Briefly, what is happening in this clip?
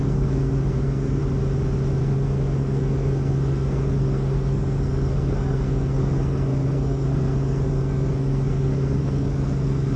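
Helicopter in flight: a steady, loud engine and rotor drone with a constant low hum that does not change in pitch or level.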